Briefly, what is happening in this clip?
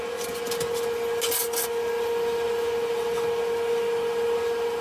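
A steady mid-pitched hum with faint rubbing and scattered light clicks as hands work hair into braids.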